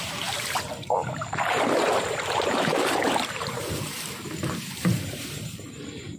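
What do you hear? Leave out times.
Water sloshing and dripping and grass rustling as a mesh fish trap is pulled up and handled at the water's edge.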